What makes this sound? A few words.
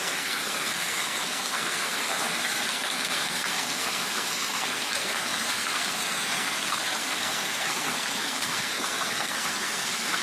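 water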